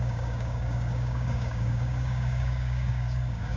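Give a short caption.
Heavy diesel engine running steadily at a low, even pitch, the note shifting slightly now and then.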